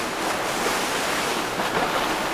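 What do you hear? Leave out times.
Waves and rushing water with wind buffeting the microphone, over a low steady hum of boat engines.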